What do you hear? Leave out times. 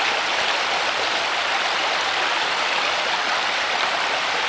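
Shallow creek running steadily over a rocky riffle: an even, unbroken rush of water.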